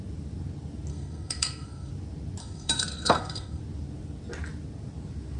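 A few light clinks of metal kitchen utensils against small glass bowls, the sharpest pair about two and a half seconds in, over a faint low hum.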